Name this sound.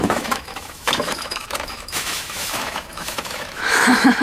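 wrapping paper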